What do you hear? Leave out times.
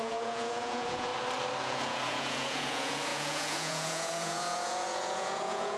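Several track cars accelerating hard on a circuit, their engines rising in pitch and dropping back at each gear change, over and over, with more than one engine heard at once.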